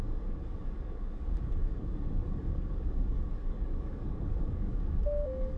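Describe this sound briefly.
Car driving along a road, heard from inside the cabin: a steady low rumble of tyres and engine, with a few faint clicks.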